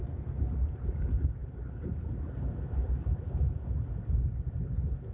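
Cabin noise of a Renault Symbol II's 1.4-litre petrol engine cruising at steady throttle around 2,500 rpm and just under 90 km/h: a low, uneven rumble of engine and road noise with wind buffeting on the microphone. A single knock near the end.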